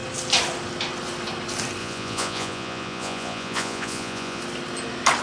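Excavator's diesel engine running steadily at idle while it holds a load on its chains, with a few sharp metallic knocks spread through, and the engine note drops away just before the end.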